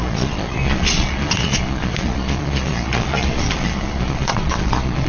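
Scattered small clicks and taps of metal alligator clips and test leads being handled and clipped onto a battery cell's terminal, over a steady low hum.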